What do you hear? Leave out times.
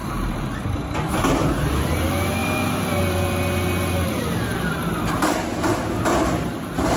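White GMC WX64 garbage truck's diesel engine running, revving up and settling back several times, with several sudden sharp hisses from the truck's air system in between.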